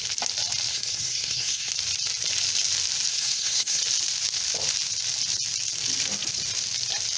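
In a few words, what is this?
frying food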